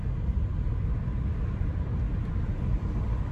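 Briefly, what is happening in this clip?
Steady low rumble of tyres and engine inside the cabin of a moving car.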